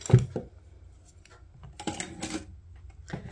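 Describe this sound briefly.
Plastic shrink-wrap being picked at and torn off a deck of tarot cards. Scattered crinkles and sharp clicks.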